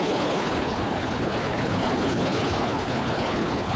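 Wind rushing over the camera microphone, a steady noise that rises and falls slightly, outdoors in the open.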